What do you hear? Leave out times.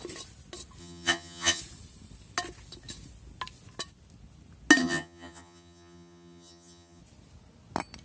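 Metal clinks and knocks from a stainless steel pot as its lid is seated and its clamp handle worked.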